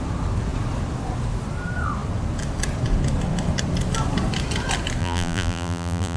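Guinea pigs chewing an avocado tree leaf: a quick run of crisp little crunching clicks through the middle of the stretch, with a brief faint high squeak about two seconds in.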